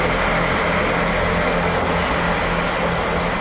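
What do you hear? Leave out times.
Class 158 diesel multiple unit's engines running under power as the train pulls away, the sound fading steadily to a low hum.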